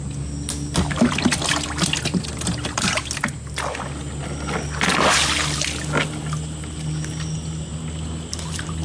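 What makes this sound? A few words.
water splash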